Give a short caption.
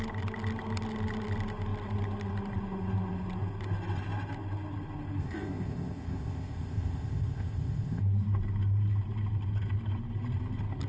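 Riding noise of a mountain bike on a wet road among traffic.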